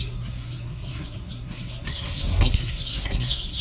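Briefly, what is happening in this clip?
Newly hatched chicks peeping.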